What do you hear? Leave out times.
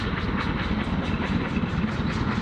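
LMS Stanier Class 5MT 'Black Five' 4-6-0 steam locomotive and its train passing, with a quick, regular beat.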